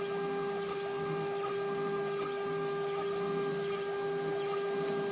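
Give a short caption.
CNC router spindle running with a steady high whine while its cutter engraves aluminum, under a rougher cutting noise that swells and fades as the tool moves through the metal.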